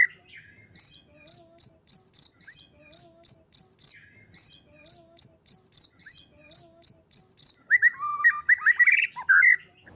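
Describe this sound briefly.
White-rumped shama (murai batu) singing.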